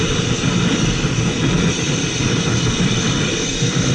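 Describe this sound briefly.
A steady hiss runs throughout. Two faint clicks late on come as a knife works at fish on a plate.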